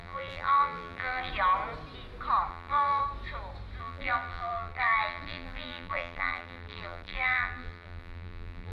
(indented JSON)
{
  "title": "員林火車站, Yuanlin City - On the platform",
  "date": "2017-01-25 09:46:00",
  "description": "On the platform, The train arrives",
  "latitude": "23.96",
  "longitude": "120.57",
  "altitude": "32",
  "timezone": "GMT+1"
}